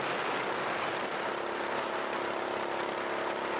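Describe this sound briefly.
Minibike's small engine running steadily at riding speed, with a rush of wind and road noise.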